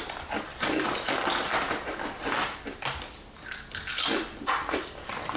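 Close-up crunching and chewing of thin tomato-flavoured lace potato chips, an irregular run of crisp crunches.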